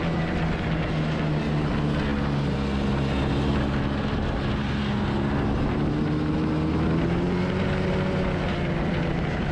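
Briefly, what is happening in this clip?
Yamaha Bravo snowmobile's two-stroke engine running under way, its pitch rising and falling with the throttle.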